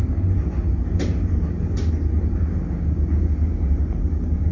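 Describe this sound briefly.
Passenger lift car of a 2022 ZEMM lift travelling downward, heard from inside the cab: a steady low rumble and hum of travel, with a few faint clicks along the way.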